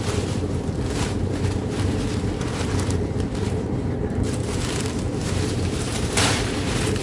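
Soft rustling of tissue paper as a wrapped package is handled and lowered, over a steady low room hum, with one louder brief rustle about six seconds in.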